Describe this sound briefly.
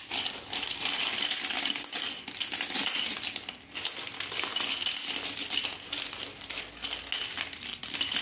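A big pile of slate pencils stirred and scooped by hand in a steel bowl: a dense, continuous clattering and clinking of the hard thin sticks against each other and the metal.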